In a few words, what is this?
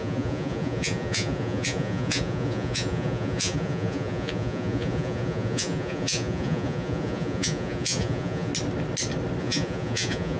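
pipe cutter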